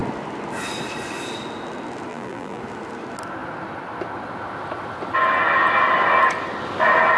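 LA Metro light rail train sounding its horn twice as it approaches a grade crossing: two long steady blasts, the first about four and a half seconds in and the second near the end. A quieter steady rumble of the rail line comes before them.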